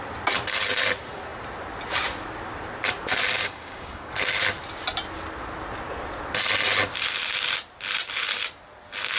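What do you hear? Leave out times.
Stick-welding arc crackling in a string of short bursts as new nuts are tack-welded onto a steel angle grinder guard.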